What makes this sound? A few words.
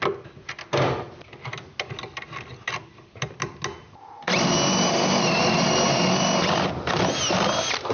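hammer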